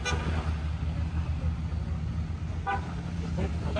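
Two short vehicle horn toots about two and a half seconds apart, over the steady low rumble of a slow convoy of trucks and escort vehicles passing through an intersection.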